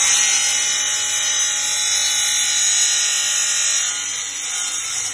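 KD 305 portable miter saw running, its blade and motor giving a steady high-pitched whine that fades somewhat over the last second and a half.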